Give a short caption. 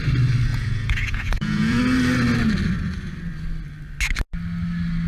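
Snowmobile engine revving up and easing off again and again as the sled rides past, its pitch climbing and falling each pass. Abrupt cuts between clips break the sound several times.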